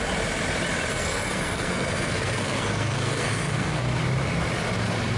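City street traffic noise, with a motor vehicle's engine running close by and getting louder from about halfway through.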